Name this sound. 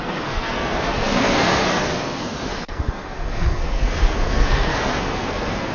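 ocean waves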